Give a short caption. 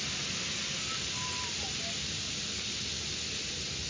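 Baking soda and citric acid fizzing in a glass flask.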